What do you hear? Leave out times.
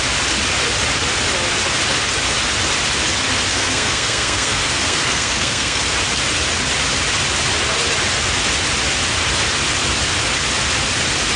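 Steady, even hissing noise with a low rumble underneath, unchanging throughout.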